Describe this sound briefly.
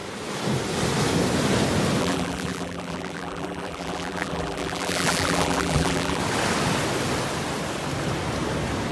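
High Sea of Japan surf washing in over rocks and draining back, a steady wash that swells into four bigger surges.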